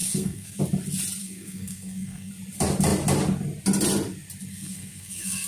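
Soaked basmati rice dropped by the handful from a steel tray into boiling stock in a large aluminium pot: several wet swishes and splashes, with the tray and a metal spoon clinking against the pot.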